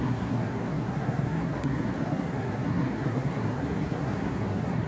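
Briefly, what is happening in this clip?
Steady rushing background noise at an even level.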